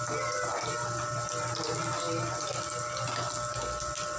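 Hot oil sizzling under a potato omelette frying in a pan, a steady hiss with scattered crackling pops, as oil is spooned over the omelette's top to cook it.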